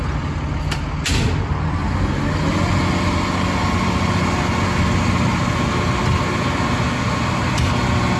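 Boom truck's engine running at a steady speed, powering the crane's hydraulics while the telescopic boom raises and extends. There is a single sharp knock about a second in and a lighter one later on.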